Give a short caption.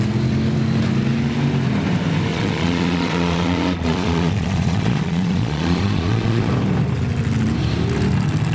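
Several demolition derby trucks' engines revving hard together, their pitches rising and falling over one another without a break.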